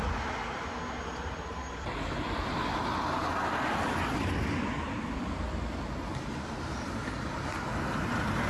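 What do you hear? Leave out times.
Street traffic: cars and vans passing by on the road, the tyre and engine noise swelling and fading several times, with no siren sounding.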